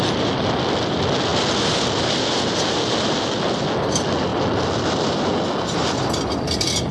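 Steady rush of wind buffeting the phone's microphone, mixed with road and engine noise from a moving pickup truck, heard from its open bed.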